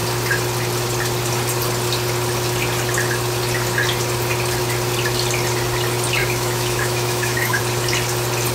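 Aquarium water trickling and dripping in small irregular plinks, over a steady low hum.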